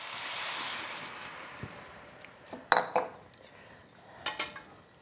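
Stir-fry sauce hitting a hot carbon steel wok: a sizzle that swells and fades over about two seconds. About three seconds in, a sharp ringing clink of the glass bowl being set down, then two lighter clinks near the end.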